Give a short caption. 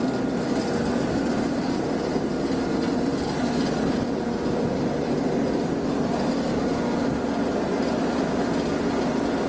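Marine travel lift's engine running steadily with a constant hum while the lift lowers a boat in its slings into the water.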